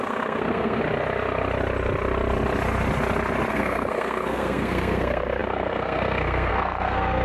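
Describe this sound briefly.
Eurocopter Dauphin helicopter's turbines and rotor running as it flies past low.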